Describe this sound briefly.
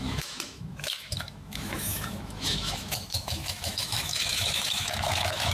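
Kitchen utensils clinking and scraping against a saucepan and a glass bowl as melted chocolate is stirred with a spatula and a chocolate mixture is whisked, with many sharp clinks.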